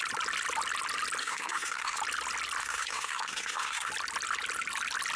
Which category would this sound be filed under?
Soundscapes > Nature